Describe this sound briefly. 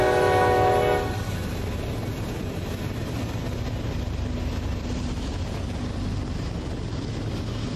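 Diesel freight locomotive horn blowing for a grade crossing.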